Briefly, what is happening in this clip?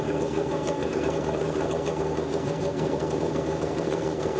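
Drag-racing motorcycle engine idling steadily, holding an even pitch without revving.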